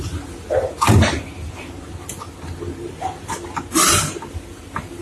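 Handling noise from working refrigerator thermostat wires and connectors by hand: a sharp knock about a second in, a few small clicks, and a brief scraping rustle about four seconds in.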